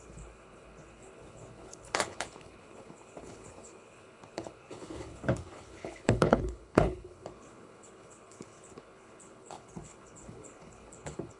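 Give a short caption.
Leatherworking tools and materials handled on a workbench: scattered knocks and taps.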